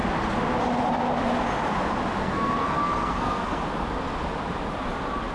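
Street traffic: the steady noise of passing vehicles, with a faint thin whine that comes in about two and a half seconds in.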